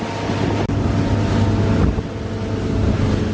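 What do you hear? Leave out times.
Motorboat running at speed: a steady engine drone under rushing wind on the microphone and the hiss of spray and wake.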